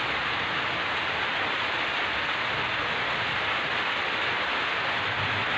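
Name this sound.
rain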